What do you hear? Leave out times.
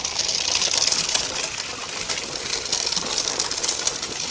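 Outdoor ambience on a walk: footsteps and rustling handling noise from the moving camera over a steady hiss, with birds chirping in the background.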